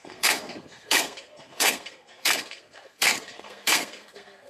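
Handgun fired six times at an even pace, about one shot every two-thirds of a second.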